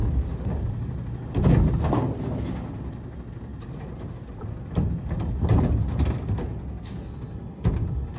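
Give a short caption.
Curotto Can front-loader garbage truck working a pickup.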